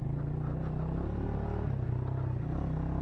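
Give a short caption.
Motorcycle engine running steadily at cruising speed, its pitch holding level throughout.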